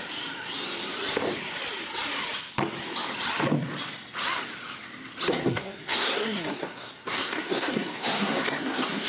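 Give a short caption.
Radio-controlled monster truck's electric motor whining, its pitch rising and falling as the throttle is worked, with several sharp knocks as the truck lands and hits the floor and ramps.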